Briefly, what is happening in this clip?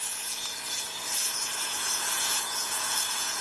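Homemade propane burner running, a steady, rough roar of gas and flame from its can-shaped nozzle.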